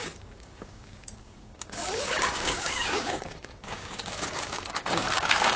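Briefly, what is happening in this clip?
Zipper on the clear plastic cover of a small walk-in mini greenhouse being pulled open, with the plastic sheeting rustling. It comes in three strokes.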